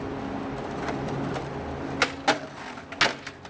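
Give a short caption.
Skateboard wheels rolling over asphalt with a steady rumble.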